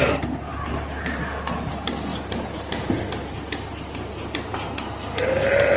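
Milking machine pulsator clicking in a quick rhythm over the steady low hum of the vacuum pump while the teat cups are on the cow. A short animal call sounds near the end.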